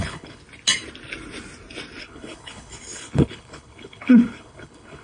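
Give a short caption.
A person chewing a mouthful of stir-fry and rice.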